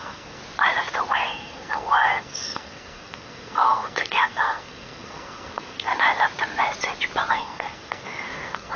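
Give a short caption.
Whispered speech: a woman whispering close to the microphone in short phrases with brief pauses, over a faint steady hiss.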